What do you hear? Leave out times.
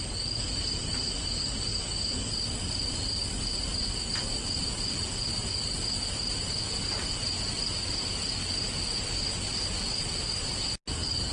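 Crickets chirring in a steady, rapidly pulsing high chorus over a faint low rumble.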